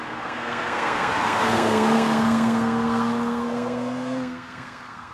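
BMW M340i Touring's 3.0-litre turbocharged straight-six accelerating, its note climbing steadily under a rush of noise. The sound swells to a peak about one and a half seconds in, as a car passing by, and then fades. The note breaks off just before four and a half seconds in and starts climbing again a second later.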